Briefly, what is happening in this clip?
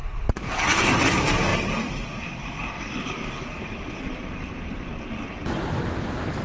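Jet aircraft making low passes.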